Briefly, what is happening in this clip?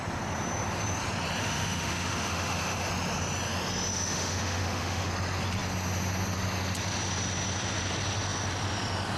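Radio-controlled model airplane's motor and propeller whining overhead, the whine rising and falling in pitch several times as the plane passes back and forth, over a steady low hum.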